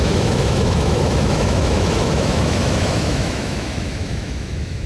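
Ocean surf: a wave breaking and washing up a sandy beach, a steady rushing that is loudest in the first few seconds and eases off after about three seconds.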